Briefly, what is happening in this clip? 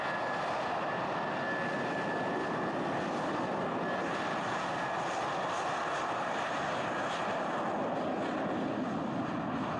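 Airbus A319 airliner's twin jet engines at takeoff power on the takeoff roll.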